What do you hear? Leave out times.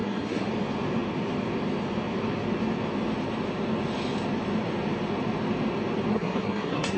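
A steady hum and hiss of machine-like background noise with no voice, growing slightly louder, with a few faint clicks.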